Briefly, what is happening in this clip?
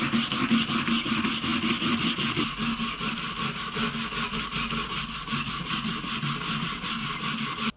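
Steel wire brush scrubbed rapidly back and forth along the grain of a bare wooden board, roughening the surface to texture it before waxing.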